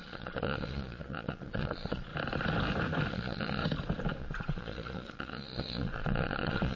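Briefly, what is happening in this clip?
Water splashing along the nose of a stand-up paddleboard as it is paddled forward, coming in uneven surges, with wind rumbling on the microphone.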